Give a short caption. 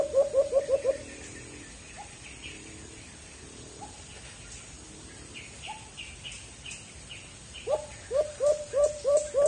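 White-eared brown dove calling.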